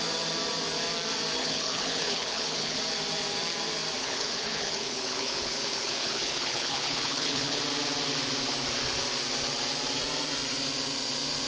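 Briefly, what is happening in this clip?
XAircraft X650 V8 multirotor's eight electric motors and coaxial propellers running steadily as it flies overhead, a dense buzzing whine made of several tones whose pitches waver slightly as the motor speeds adjust.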